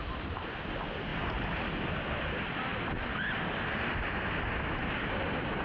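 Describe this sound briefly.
Ocean surf and rushing water heard on a helmet-mounted GoPro in the water, with wind buffeting the microphone.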